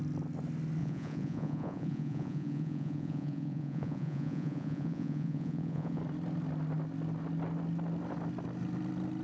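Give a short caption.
SM V16 250cc two-cylinder V-twin motorcycle engine running steadily under way.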